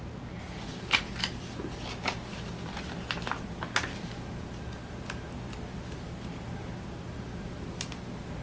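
Hands peeling paper header stickers off a sticker sheet and pressing them onto planner pages: scattered light clicks and paper rustles, most of them between about a half and three and a half seconds in and one more near the end, over a faint steady low hum.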